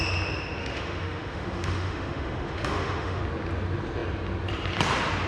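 Badminton rally: sharp cracks of rackets striking the shuttlecock, the two loudest about two and a half and four and a half seconds in, with a brief squeak near the start over a steady low hum.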